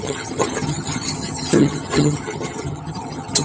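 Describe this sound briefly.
Silicone-coated balloon whisk stirring a thick butter-and-flour roux in a nonstick pot, with a steady scraping rub and a few sharp clacks of the whisk against the pot.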